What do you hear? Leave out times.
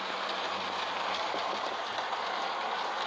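O scale Lobaugh Union Pacific FEF model steam locomotive and metal passenger cars rolling steadily around the track.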